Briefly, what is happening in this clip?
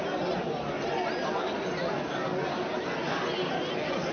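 Dense crowd of mikoshi bearers and onlookers, many voices talking at once in a steady din.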